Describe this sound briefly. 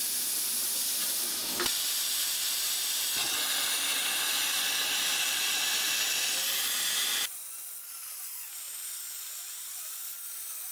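CNC plasma cutter torch cutting 10 mm steel plate: a loud, steady hiss.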